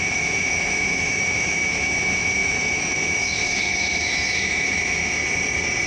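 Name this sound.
scissor lift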